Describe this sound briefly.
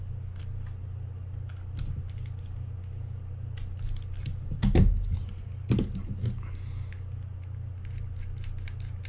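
Screws being worked out of a fishing reel's side plate with a screwdriver: scattered light metal clicks and small scrapes of tool and parts.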